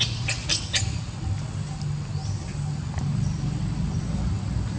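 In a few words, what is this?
monkey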